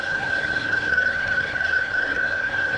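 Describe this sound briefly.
Q'nique 19 longarm quilting machine running as it stitches free-motion swirls, with a steady high-pitched whine over a faint low flutter.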